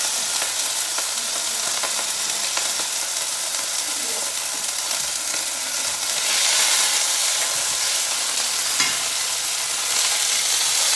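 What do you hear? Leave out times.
Seasoned skirt steak searing in hot cooking oil in a stainless steel pot: a steady sizzle that swells a little at times.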